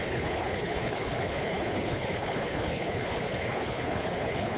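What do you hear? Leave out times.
Steady rush of a fast mountain stream cascading white over boulders and logs.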